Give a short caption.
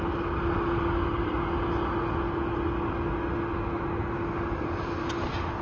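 Jet airliner engine noise, steady with a constant hum, slowly fading.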